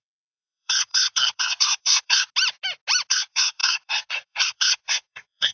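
Buff-banded rail calls played as a lure recording. A falling squeal right at the start is followed by a fast run of about twenty short, arched, squeaky notes, about four a second, which grow weaker near the end. Another falling squeal begins right at the close.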